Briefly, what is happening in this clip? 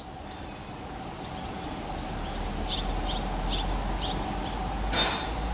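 Barn swallow fledglings begging: short, high chirps in quick, irregular runs, over a steady low hum.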